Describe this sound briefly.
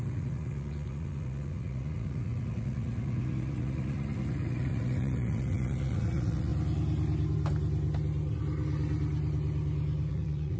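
Dodge Charger's V8 cold start.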